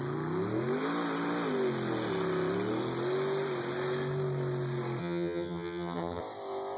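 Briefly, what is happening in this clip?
GMC pickup truck's engine held at high revs through a burnout, rear tyres spinning and smoking.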